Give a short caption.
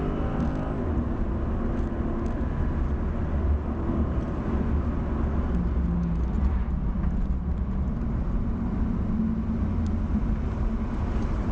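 Dodge Charger SRT8's Hemi V8 heard from inside the cabin on a track lap, with a steady low road rumble beneath.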